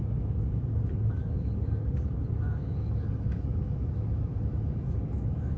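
Airliner cabin noise during the climb after takeoff: a steady low rumble of jet engines and rushing air.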